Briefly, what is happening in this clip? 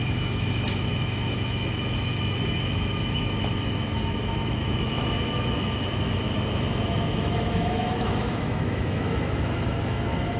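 NS electric Sprinter trains moving through the station below: a steady rumble with a constant electric hum and a high whine from the traction equipment. There are a few light clicks.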